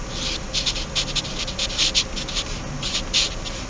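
Marker writing on paper: a quick run of short scratchy strokes as words are written out by hand, several strokes a second.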